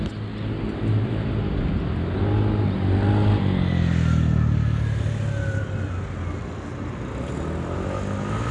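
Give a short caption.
A motor vehicle's engine running close by, its pitch bending up and down, with a higher tone that slowly falls.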